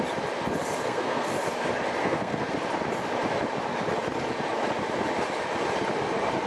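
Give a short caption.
Express passenger train running on the rails: a steady rumble with wheel clatter over the track.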